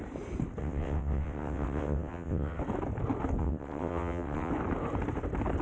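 RAAW Madonna enduro mountain bike ridden down a rough trail: a dense, continuous clatter of knocks and rattles from the bike over rough ground, with wind on the microphone.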